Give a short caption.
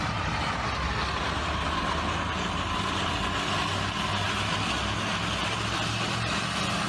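Armored vehicle engines running on a street with road traffic.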